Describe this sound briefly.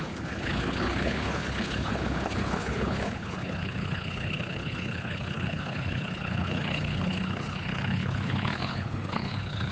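Land Rover TD5 five-cylinder turbo-diesel engines working off-road at crawling pace. First a Discovery 2 climbs a rock ledge with a rough, noisy engine and tyre sound.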